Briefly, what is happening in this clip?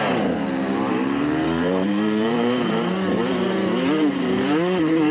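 Dirt bike engine revving up and down while riding on a trail, its pitch rising and falling with throttle and gear changes.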